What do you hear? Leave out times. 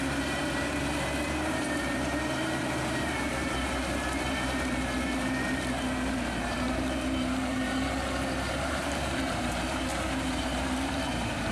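Heavy diesel truck engine revving hard and labouring under load, its pitch wavering up and down as the truck struggles for grip in deep mud.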